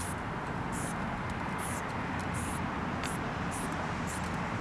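Aerosol spray paint can hissing in a series of short bursts, roughly one every half second to a second, as short strokes are laid on a wall. A steady low rumble runs underneath.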